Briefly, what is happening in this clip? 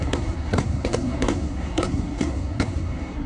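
Volley of Kerala festival fireworks.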